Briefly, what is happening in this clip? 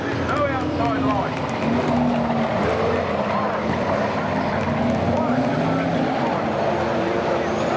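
A pack of V8 saloon race cars lapping a dirt speedway oval, engines revving up and down in repeated rises and falls as they go through the corners, with occasional tyre skid noise.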